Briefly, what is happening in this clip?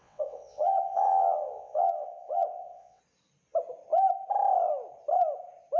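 Spotted dove (tekukur) cooing.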